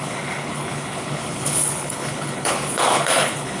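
Three short knocks close together about three seconds in, the middle one loudest, over a steady low hum.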